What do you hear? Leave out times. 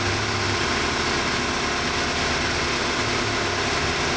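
Wheel loader's diesel engine running steadily, with a steady mechanical whine over it, while operated in a 0°F cold chamber.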